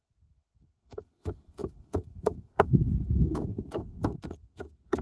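A wooden pestle pounding garlic cloves in a wooden mortar. It makes a steady run of knocks, about three a second, starting about a second in, with the garlic being crushed to a pulp.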